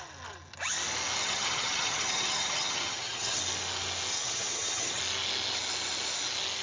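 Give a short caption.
Power drill spinning a wire brush against a rusty steering knuckle, scrubbing the rust away.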